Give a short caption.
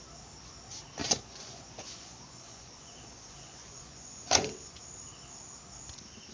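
Short scuffing and rubbing noises of a folded cloth being pressed and dabbed on a roti on a hot iron tava to puff it up, coming in bunches with quiet gaps, over a faint steady hiss.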